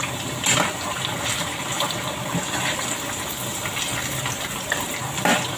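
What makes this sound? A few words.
frying oil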